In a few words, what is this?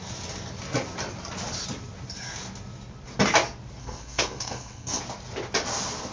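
metal parts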